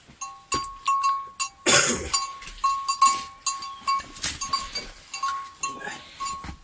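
A small metal bell clinking on and off, each strike ringing with a clear tone. Knocks and clicks sound among the strikes, with one loud scraping rustle about two seconds in.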